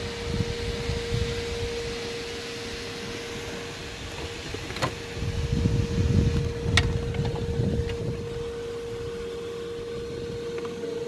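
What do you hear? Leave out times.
A small motor running with a steady hum at one pitch.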